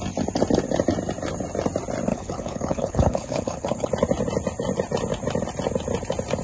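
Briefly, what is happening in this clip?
Yogurt-and-milk lassi being churned in a steel pot with a wooden hand churner (madhani) spun back and forth between the palms.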